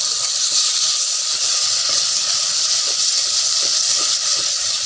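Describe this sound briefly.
Sliced onions and tomatoes sizzling in hot oil in a clay pot, sautéing until soft, stirred with a wooden spoon. A steady high hiss, with a few faint knocks of the spoon.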